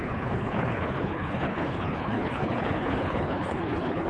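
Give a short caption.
Aermacchi MB-339 jet trainer's Rolls-Royce Viper turbojet heard in flight as a loud, steady, even rushing noise.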